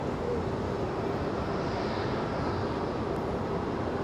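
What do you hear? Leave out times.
Boeing 747's four jet engines running steadily at taxi power, a continuous engine noise with a faint steady hum.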